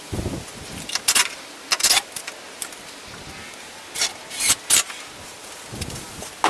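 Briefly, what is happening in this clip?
Scattered sharp clicks and knocks of wooden boards being handled and fitted against a raised bed's corner post.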